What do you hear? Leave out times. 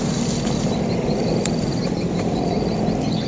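Steady low outdoor rumble with faint, high chirps repeating over it and an occasional soft click.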